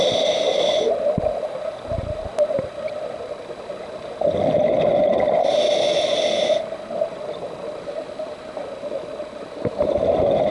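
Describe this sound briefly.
Scuba diver's regulator breathing.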